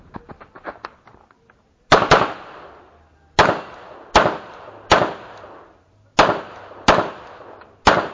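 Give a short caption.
Pistol gunfire during a practical shooting stage.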